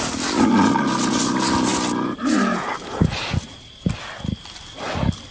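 Leopard growling in a low snarl lasting about two seconds, followed by several short, separate growls or knocks.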